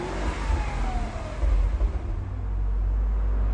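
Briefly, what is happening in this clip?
Car engine sound.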